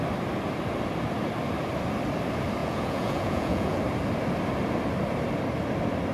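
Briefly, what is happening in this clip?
Sea surf: low waves breaking and washing up over wet sand, a steady rushing noise with no letup.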